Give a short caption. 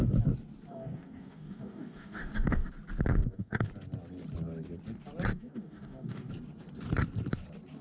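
Guinea pigs munching apple pieces close to the microphone, with irregular sharp knocks and rustles as their heads and fur bump against the camera.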